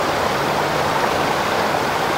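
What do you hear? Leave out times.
Shallow river running over rocks: a steady rush of flowing water.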